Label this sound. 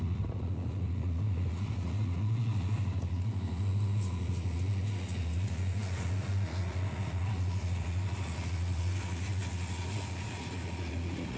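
freight train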